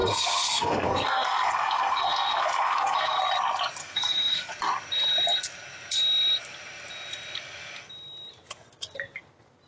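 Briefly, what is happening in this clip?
Water running from an Enagic SD501 ionizer's outlet hose into a glass as it makes slightly acidic beauty water.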